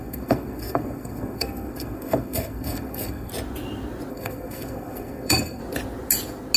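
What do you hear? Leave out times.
A metal spoon stirring dry flour mix in a ceramic bowl, clinking against the bowl in a run of light clicks.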